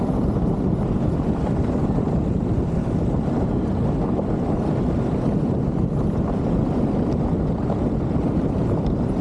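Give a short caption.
Steady wind rush on an exterior-mounted camera's microphone, mixed with the tyre and road rumble of a Ford Ranger driving over a rough, corrugated dirt track.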